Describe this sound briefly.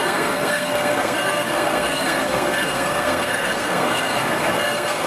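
Amtrak AEM-7AC electric locomotive standing with its equipment running: a steady hiss and rumble with several steady high whining tones.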